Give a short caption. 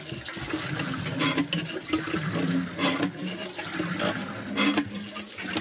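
Cast-iron hand pump being worked, water gushing from its spout into a metal pot.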